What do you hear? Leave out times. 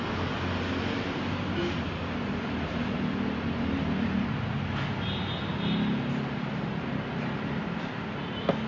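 Steady traffic and workshop hum.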